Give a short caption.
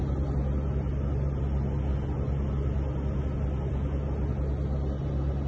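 Helicopter in flight heard from inside the cabin: a loud, steady drone of rotor and engine with a deep, unchanging hum.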